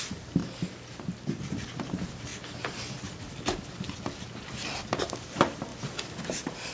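An American Bully and small Maltese/Shih-tzu puppies in rough-and-tumble play: scattered, irregular scuffles and light taps, with no barking.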